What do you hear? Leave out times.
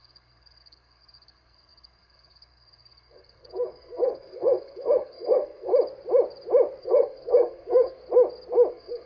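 Bird calls.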